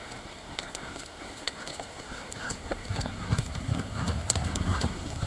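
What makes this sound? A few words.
horse hooves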